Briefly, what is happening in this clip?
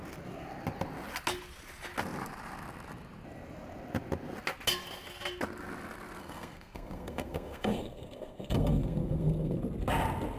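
Skateboard wheels rolling on rough asphalt, broken by many sharp clacks as the board is popped, lands and slides along a metal flat rail and a wooden box.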